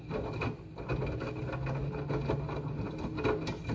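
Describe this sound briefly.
Paintbrush working acrylic paint on a stretched canvas.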